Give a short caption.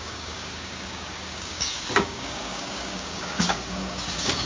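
Toilet-roll packing machine running: a steady mechanical hum with irregular sharp clacks and knocks from its moving parts, a few of them ringing briefly. A low rumble swells in the latter part.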